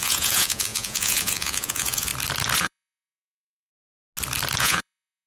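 Paper flipbook pages riffling rapidly: a dense, crackly flutter of many quick clicks lasting about three seconds, which cuts off suddenly. About a second and a half later comes one short burst of similar noise, about half a second long.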